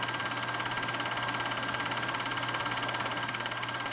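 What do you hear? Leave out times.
Steady, unchanging hum with a faint constant whine and hiss, with no aircraft or other events in it.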